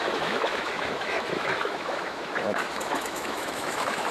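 Shallow, rocky river running steadily over stones, with a few short splashes.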